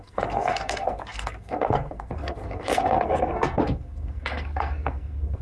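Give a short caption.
A ball rolling and rattling around the plastic track of a circular cat scratcher toy.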